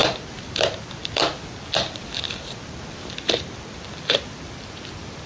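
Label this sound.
slime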